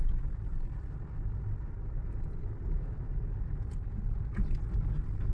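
Steady low rumble of a moving car, engine and tyre noise heard from inside its cabin.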